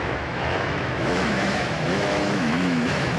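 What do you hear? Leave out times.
Several motocross bike engines racing, revving hard and falling back over and over as riders accelerate, jump and corner on the dirt track.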